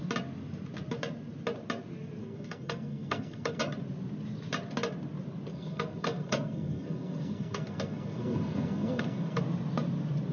Toplicin venac, water dripping, Belgrade